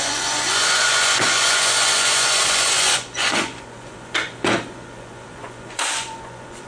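Cordless drill/driver running for about three seconds as it drives the screws that hold a router table's insert plate, its pitch rising as it starts. Then four short sharp clicks.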